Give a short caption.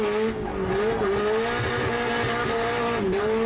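Nissan S13 drift car's engine heard from inside the cabin, revving high under throttle while drifting, with tyre squeal underneath.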